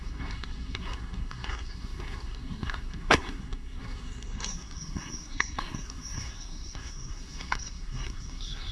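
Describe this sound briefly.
Footsteps on a gravel towpath at a steady walking pace.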